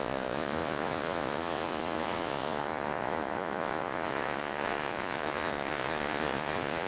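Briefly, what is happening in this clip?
Black Sea surf washing in over a shallow sandy shore.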